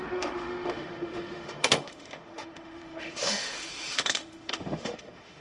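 Sharp plastic clicks and light clatter from a tape measure and a white plastic grid panel being handled, with one loud snap about two seconds in and a short rattle a little over a second later. A faint steady hum runs underneath.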